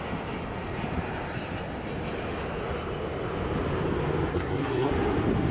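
Engine noise of an airliner flying near the airport: a steady, broad rumble that grows slowly louder.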